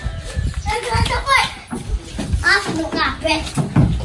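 Several children's voices calling out and chattering at play, in short high calls scattered through the few seconds.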